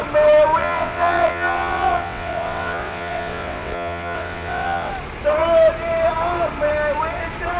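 A man chanting protest slogans through a megaphone in short, repeated shouted phrases, with road traffic running underneath.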